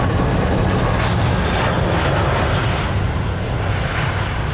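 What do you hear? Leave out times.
Airbus A320 jet airliner passing close on its landing.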